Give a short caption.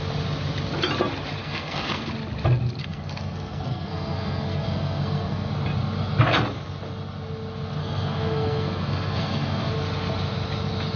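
Hitachi Zaxis 210F amphibious excavator's diesel engine running under load, with its hydraulics whining as the bucket digs and swings riverbank mud.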